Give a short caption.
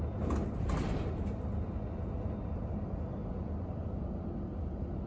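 Bus engine and road noise heard from inside the passenger cabin: a steady low drone.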